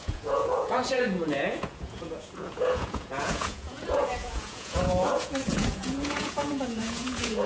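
Voices with the rustle of plastic-wrapped goods and light knocks of items being handled in a cardboard box.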